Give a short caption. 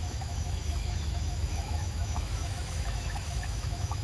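Outdoor ambience: a steady high insect drone over a constant low rumble, with faint scattered ticks and chirps.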